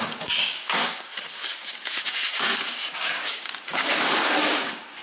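Cardboard boxes of oil cubies being handled: two sharp knocks about half a second apart near the start, then a rough cardboard scrape and rustle lasting about a second near the end.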